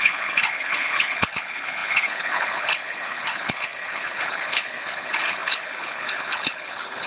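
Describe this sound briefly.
Automatic band saw blade sharpening machine running.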